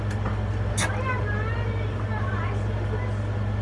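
A steady low hum with faint voices in the background and a sharp click about a second in.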